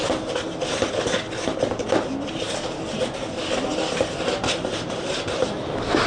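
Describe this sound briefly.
A wooden stick stirring silicon carbide grit wetted with sodium silicate (water glass) in a plastic bucket: gritty scraping, with irregular sharp clicks and knocks as the stick hits the bucket.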